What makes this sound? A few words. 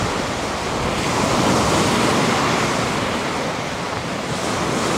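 lake waves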